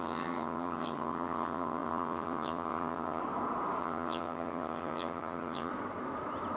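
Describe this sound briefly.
Birds chirping now and then with short, high chirps over a steady, even background noise.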